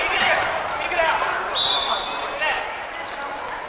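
Kin-ball players shouting and calling across a reverberant gymnasium, with sneakers squeaking and feet thudding on the wooden court. A short high squeal stands out about two seconds in.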